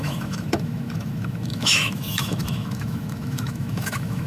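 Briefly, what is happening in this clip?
Scattered small clicks and knocks as a rubber air intake hose and its clamps are worked by hand onto their fitting, over a steady low hum.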